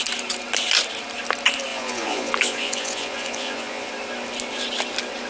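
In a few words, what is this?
plastic parts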